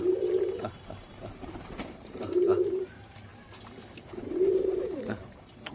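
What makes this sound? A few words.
pigeons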